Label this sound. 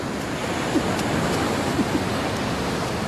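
ocean surf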